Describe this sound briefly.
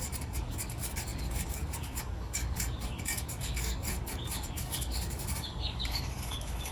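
A fingertip rubbing and smoothing JB Weld epoxy along the welded edge of a transmission pan: soft, scratchy rubbing strokes coming on and off, over a low steady hum.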